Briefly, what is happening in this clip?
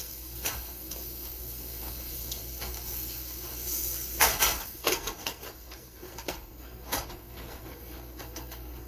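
Pots and pans clattering at a stovetop.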